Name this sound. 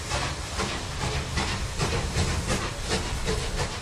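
steam locomotive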